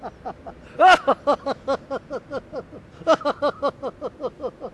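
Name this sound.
laughter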